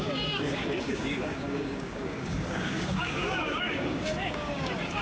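Footballers shouting to each other on the pitch: several short, high-pitched calls, fainter than close speech, over a steady outdoor background.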